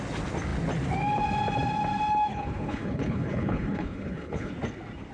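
Steam train running, with rail clatter and scattered clicks of wheels over rail joints, and one steady whistle blast of about a second and a half starting about a second in. The running noise eases off after the whistle.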